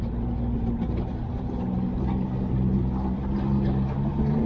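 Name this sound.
outboard motor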